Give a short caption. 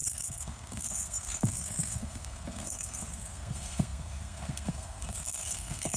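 Welsh Springer Spaniel puppies scrambling over and around a parasol base, making irregular light knocks and thumps, with bursts of high rustling.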